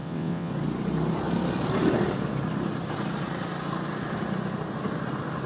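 Steady outdoor background noise: a low rumble with a hiss above it, with no distinct events.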